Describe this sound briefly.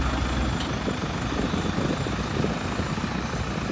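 Tractor engine running as the tractor drives away.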